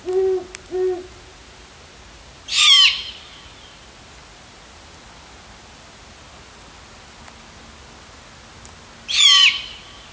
Soundscapes > Nature
Barn owls and Great Horn Owl in the night 09/22/2024
Owls in the night
birds, owls